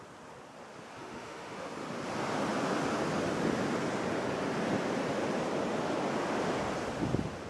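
Ocean surf breaking on a rocky shore: the rush of a wave swells from about one and a half seconds in, holds for several seconds as it breaks and washes up, then fades away near the end.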